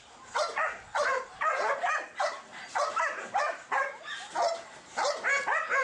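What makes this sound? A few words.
dog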